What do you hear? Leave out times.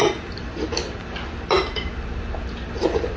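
A metal spoon clinking against a metal pot and bowls while eating, about five sharp clinks at uneven intervals.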